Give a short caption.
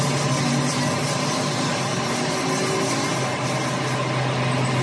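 Motor vehicle engine running steadily.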